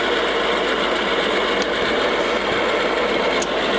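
Boxford STS three-phase lathe running steadily with the spindle at 225 RPM, a constant drone of motor and headstock gearing; the headstock is a little bit noisy. Two light clicks come about two seconds and three and a half seconds in.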